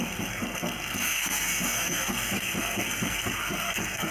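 Oil sizzling in a non-stick pan as besan cutlets shallow-fry, with a brief louder sizzle about a second in as a cutlet goes into the hot oil. Under it runs a fast, regular low ticking, about four to five beats a second.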